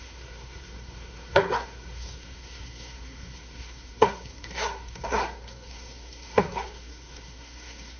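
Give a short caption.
Onions and minced garlic frying in vegetable oil in a pan, a steady sizzle, while a utensil stirs them, scraping and knocking against the pan at irregular moments.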